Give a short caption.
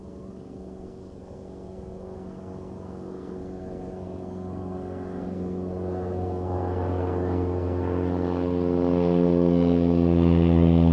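Propeller-driven airplane flying over.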